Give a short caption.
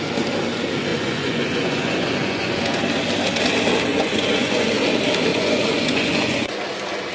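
N gauge model trains, among them a Graham Farish model of the Duchess of Hamilton, running on the track: small electric motors and wheels on the rails, with a steady hum underneath.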